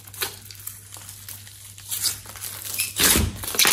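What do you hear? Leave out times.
Glossy slime with clay mixed in being kneaded, squeezed and folded by hand, making irregular wet squishing and crackling pops as trapped air bursts. The sound comes in clusters, with quieter stretches between.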